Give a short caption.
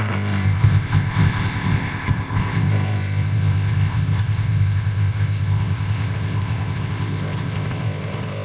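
Honda Dax 70cc's small four-stroke single-cylinder engine pulling the bike along.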